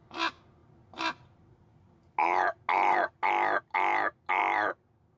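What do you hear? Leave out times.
A crow-family bird cawing just outside a vehicle window.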